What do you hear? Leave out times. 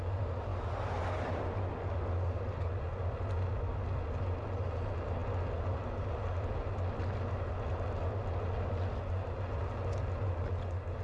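Steady low wind rumble and rolling road noise on the microphone of a camera riding along on a moving bicycle.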